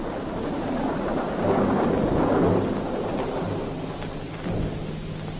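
A roll of distant thunder that swells over about three seconds and then fades away, over the faint steady hum of an old film soundtrack.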